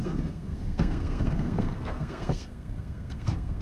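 Wind buffeting the camera microphone, with a few knocks and thumps from the boat's hull and fittings as someone climbs aboard.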